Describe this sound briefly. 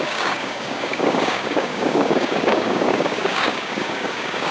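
Mega truck engine racing at high throttle.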